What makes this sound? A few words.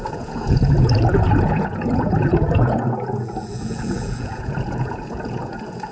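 scuba bubbles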